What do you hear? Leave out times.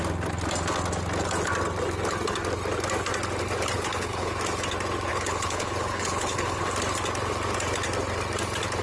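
Mitsubishi GM132 4 hp OHV petrol engine of a walk-behind mini reaper running steadily, with a fast mechanical clatter over the engine note.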